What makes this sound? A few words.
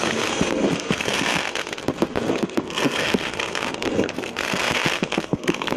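fireworks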